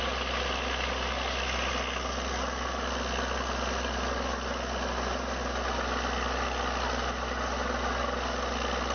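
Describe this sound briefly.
Borewell drilling rig running steadily: a heavy engine's low drone with water and mud rushing and splashing out of the bore around the drill pipe under pressure.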